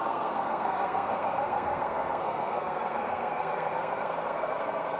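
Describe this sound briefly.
Radio-controlled 6x6 truck running under load as it pulls a gravel-loaded dump semi-trailer.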